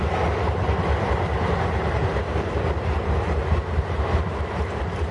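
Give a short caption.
Slow freight train making a reverse move: tank and hopper cars roll past with a steady rumble and wheel clatter.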